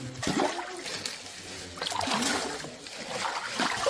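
Feet splashing through shallow water, one wading step about every second or so.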